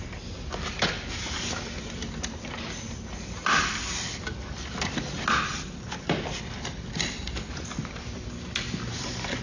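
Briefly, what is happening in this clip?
Clicks and clacks from a Milwaukee Rocket tower light's telescoping mast being pulled up and its sections locking.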